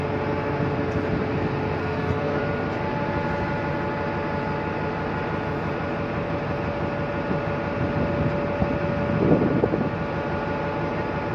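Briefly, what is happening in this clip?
Steady hum of a ship's machinery.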